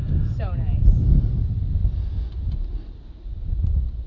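Low, uneven rumble of wind buffeting the microphone, with a faint voice briefly about half a second in.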